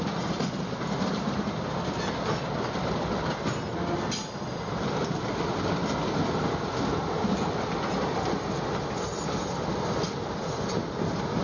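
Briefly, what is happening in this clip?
Freight cars rolling past close by: wheels clattering over rail joints, with short bursts of high wheel squeal.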